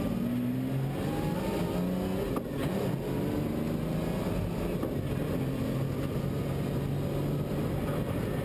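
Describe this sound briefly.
Rally car engine heard from inside the cabin, its pitch repeatedly rising and falling as the car accelerates and changes gear along a gravel road, over steady road and tyre noise.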